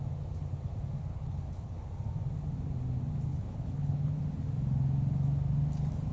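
A motor running steadily with a low hum, growing louder past the middle and rising slightly in pitch near the end.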